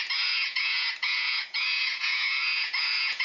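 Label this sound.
baby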